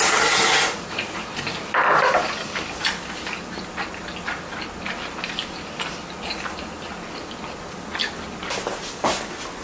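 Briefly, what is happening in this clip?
Table eating sounds.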